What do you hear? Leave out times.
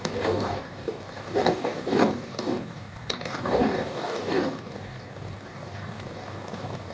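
Chicken and tomatoes sizzling in a metal karahi on high flame, while a slotted metal spatula stirs, scrapes and taps against the pan.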